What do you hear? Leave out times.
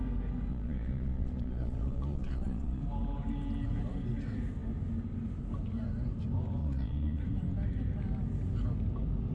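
Steady low road and engine rumble inside a moving Mercedes-Benz car's cabin, with voices talking at intervals over it.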